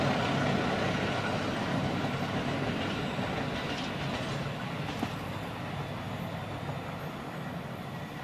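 Taksaka passenger train's carriages rolling away along curved track, the wheel and rail noise fading gradually as the train recedes.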